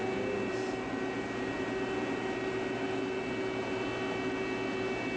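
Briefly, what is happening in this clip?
Elevator machine-room equipment running.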